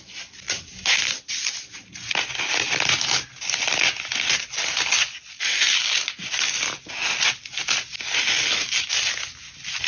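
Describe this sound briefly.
Dry floral foam broken apart and crushed by hand.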